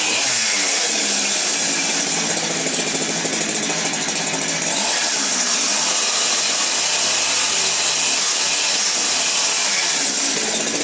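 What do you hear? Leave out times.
Birds chirping, with a series of sharp knocks.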